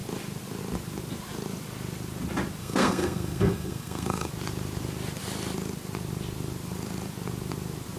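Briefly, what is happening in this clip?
Tabby cat purring steadily and continuously as it suckles on a soft fleece housecoat.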